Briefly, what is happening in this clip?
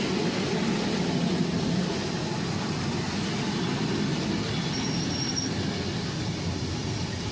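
Belgian NMBS electric multiple unit passing close along the platform track.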